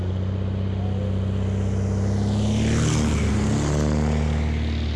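Piper PA-25 Pawnee's piston engine and propeller getting louder as it flies in low and passes directly overhead about three seconds in, the pitch dropping as it goes away.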